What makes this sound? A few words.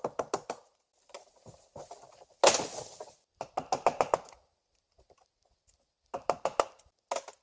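knocking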